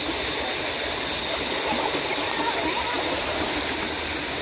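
Shallow river rushing steadily over rocks.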